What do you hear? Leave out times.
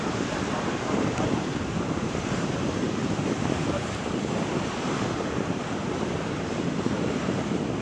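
Steady wash of sea waves with wind blowing across the microphone.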